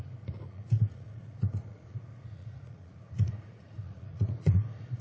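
Computer keyboard keystrokes: about ten separate taps at an uneven, unhurried pace, entering a date one key at a time.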